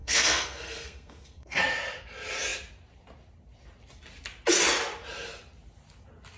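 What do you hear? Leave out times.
A man breathing hard under exertion.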